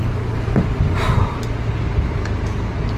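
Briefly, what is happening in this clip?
Sharp metal clicks and clinks from hands and a hand tool working on a car AC compressor's clutch plate.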